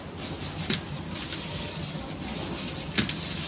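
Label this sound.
straw packing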